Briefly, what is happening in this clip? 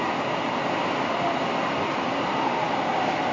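A Düsseldorf Stadtbahn light-rail car running along the track, heard from inside the passenger compartment: a steady rolling rumble of wheels on rail.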